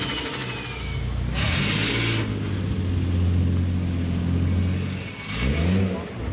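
Toyota Chaser's 1JZ-GTE 2.5-litre turbocharged straight-six being revved, the engine pitch rising and falling several times, with a high whistle falling in pitch in the first second or so and short bursts of hiss after the revs. With the wastegate actuator rod reconnected, the turbo is now building boost.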